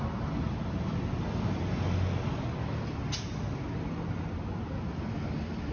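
Street traffic: a steady mix of road noise and engine rumble from passing vehicles, with one sharp click a little past the middle.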